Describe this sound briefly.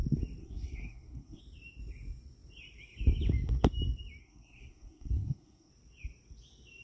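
A songbird twittering in short, rapid, repeated notes, over a steady high-pitched insect drone.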